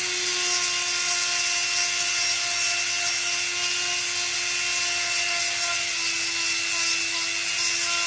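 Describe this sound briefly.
Small high-speed electric rotary tool running steadily with a high hum.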